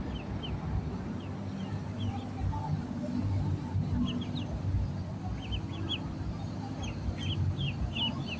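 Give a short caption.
Ducklings peeping.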